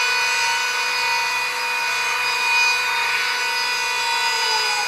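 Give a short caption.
Outdoor warning sirens: one holds a steady alert tone.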